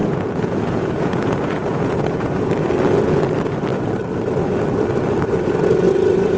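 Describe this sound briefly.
A vehicle's engine running steadily while driving along a wet gravel road.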